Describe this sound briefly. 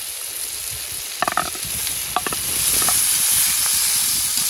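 Onions and carrots sizzling in oil in a cast-iron cauldron.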